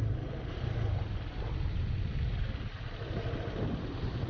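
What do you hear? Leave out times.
Motorcycle engine running while riding along, heard from the rider's position with wind and road rumble on the microphone.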